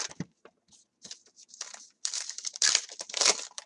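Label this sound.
card pack wrapper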